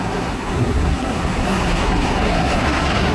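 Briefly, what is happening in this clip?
Heavy road traffic.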